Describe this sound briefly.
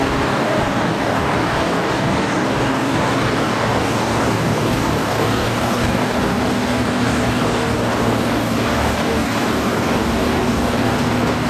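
Claas Jaguar and John Deere 5830 self-propelled forage harvesters picking up and chopping grass for silage, heavy diesel engines running under load with tractors working alongside.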